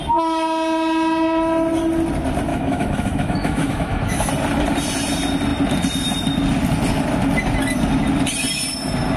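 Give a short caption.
WAP-1 electric locomotive passing at close range with the steady rush and clatter of its wheels on the rails.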